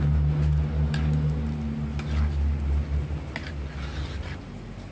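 A steady, loud, low engine-like hum that fades away near the end, with a few light clicks of a metal ladle against an aluminium wok as a vegetable soup is stirred.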